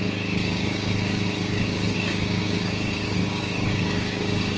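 Honda EG1000 portable generator's engine running steadily on gas fuel through a converter kit, holding an even speed under a load of lit lamps.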